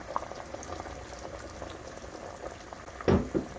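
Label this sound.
boiling soup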